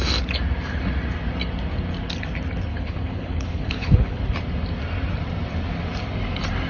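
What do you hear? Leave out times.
A man chewing and biting into a pizza slice close to the microphone, with many small mouth clicks, over a steady low hum.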